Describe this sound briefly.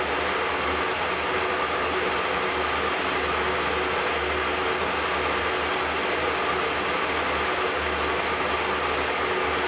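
Metal lathe running steadily while a straight knurling wheel rolls against a spinning cast aluminium bar, a steady mechanical whir with a faint whine that does not change.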